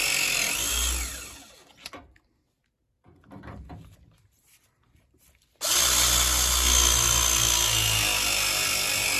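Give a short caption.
Battery-powered pipe press tool crimping a press fitting onto copper pipe to install a brass ball valve.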